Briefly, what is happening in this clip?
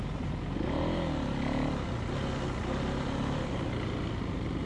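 Dirt bike engine revving up and down as it is ridden.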